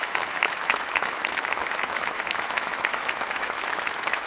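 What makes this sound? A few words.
audience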